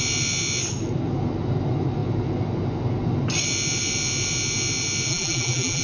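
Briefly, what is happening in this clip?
Small water-circulating pump and ultrasonic transducer running in a plastic tank: a steady low hum with a cluster of high whining tones on top.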